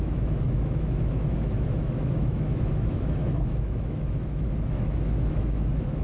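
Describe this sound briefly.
Steady drone of a car at motorway speed heard inside the cabin: tyre and road noise with a strong, even low hum.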